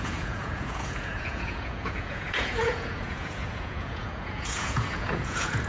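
Outdoor city ambience: a steady low hum of distant traffic, with a few sharp clicks, the loudest about two and a half seconds in, and light hissy scuffing near the end.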